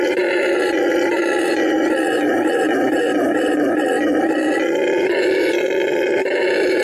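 Howler monkey howling in one long, unbroken call that does not stop for breath, the howler's deep roar made through its enlarged larynx and hyoid bone.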